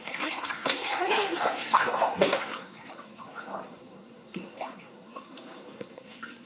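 Water and Orbeez water beads sloshing and splashing in a bathtub as a child moves through them and dunks his head. Busiest in the first three seconds, then quieter with scattered small splashes.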